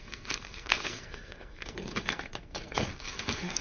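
Thin clear plastic bag crinkling in irregular small crackles as it is opened and handled, with metal candle-wick holder tabs inside.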